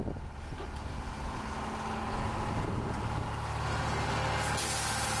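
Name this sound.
ballast regulator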